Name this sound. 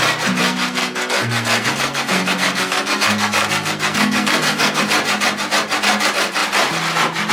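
grater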